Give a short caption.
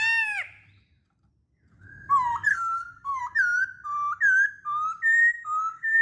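A caged black-throated laughingthrush singing: a string of loud, clear, slurred whistled phrases that keep changing.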